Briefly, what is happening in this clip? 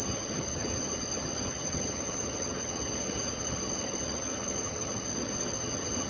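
Night insect chorus trilling steadily at a high pitch.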